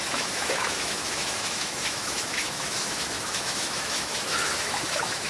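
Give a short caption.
Waterfall spray splashing onto rocks, a steady rain-like hiss.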